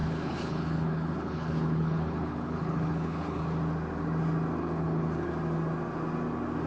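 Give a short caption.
Diesel engine of a 54-foot Cheoy Lee trawler running steadily underway, a low drone with a slow, regular throb.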